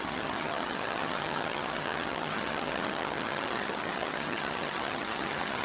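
Fast-flowing stream rushing and tumbling in white water, a steady rush with no break.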